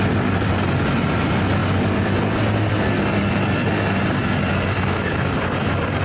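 Honda PCX 160 scooter's single-cylinder engine running at a steady cruising speed inside a road tunnel, with a loud steady rush of wind and road noise over a low engine hum.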